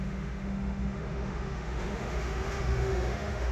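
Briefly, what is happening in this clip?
Cat purring close to the microphone.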